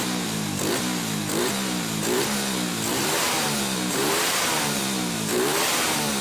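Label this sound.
motorcycle engine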